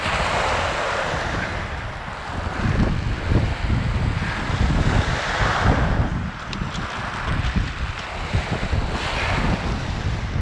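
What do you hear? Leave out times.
Heavy wind noise buffeting the microphone.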